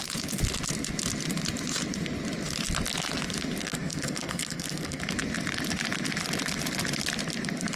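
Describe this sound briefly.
Scattered small clicks and crackles.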